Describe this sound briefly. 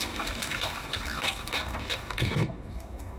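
Liquid clay slip pouring and dripping out of an upturned plaster mould into a plastic jug, draining off the excess slip so that only the cast wall is left in the mould. Scattered knocks and clinks around it.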